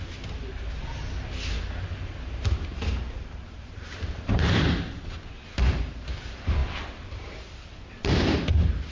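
Bodies and hands hitting a padded dojo mat as an aikido partner is taken down and pinned in an ikkyo: a few dull thuds, the loudest about halfway through and a sharp pair near the end.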